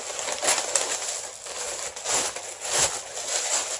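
Tissue paper crinkling and rustling in uneven swells as a candle jar is unwrapped from it by hand.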